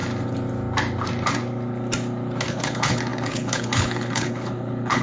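Post-bed industrial sewing machine stitching the pieces of a sneaker upper: a steady motor hum with irregular clattering clicks as the needle runs in short spurts.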